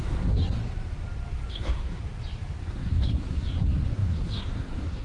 Tollos, Murcia, Spain - thunder and rain
Afternoon thunderstorm. the cars honk on their way uphill to warn hikers.
6 July 2019